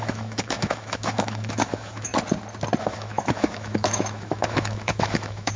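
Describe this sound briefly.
A young horse's hooves beating on the dirt surface of a round pen at trot and canter: a steady run of soft clip-clop footfalls.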